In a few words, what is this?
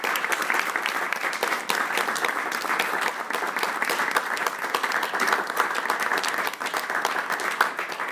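applause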